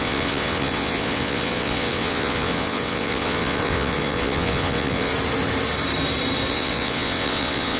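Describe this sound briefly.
CNC milling machine face-milling a forged steel truck front-axle I-beam under flood coolant: a steady noise of spindle, cutter and coolant spray with a constant hum.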